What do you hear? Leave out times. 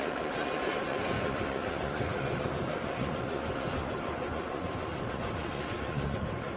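EMD GP7 diesel locomotive running past at close range, pulling passenger cars, with wheels clicking over the rail joints.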